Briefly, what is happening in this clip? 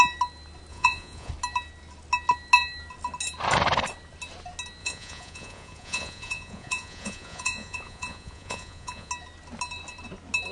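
Bells on grazing livestock clanking irregularly and faintly, many small strikes ringing on the same few pitches.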